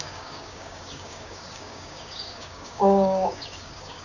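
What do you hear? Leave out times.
Low, quiet room background with faint high chirps and a few light clicks.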